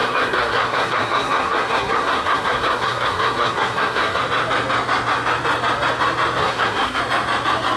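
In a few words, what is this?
model train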